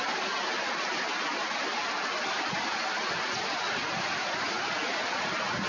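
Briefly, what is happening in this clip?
Steady rushing of flowing stream water.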